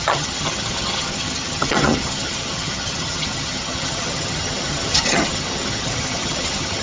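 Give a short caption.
Green bamboo poles knocking against each other and the ground as they are set down on a pile: three separate knocks.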